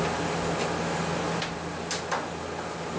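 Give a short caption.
Amana Cool Zone 18C3MD 18,000 BTU wall air conditioner running steadily, its fan blowing over a constant low hum. A few sharp clicks and knocks are scattered through it.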